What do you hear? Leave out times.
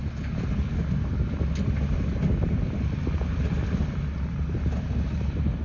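Small Mitsubishi BD2G bulldozer's diesel engine running steadily as it pushes earth, a constant low rumble with wind buffeting the microphone.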